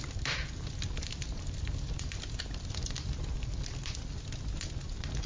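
Wood fire crackling, with frequent small pops over a low steady rumble; one loud sharp pop comes a little under half a second in.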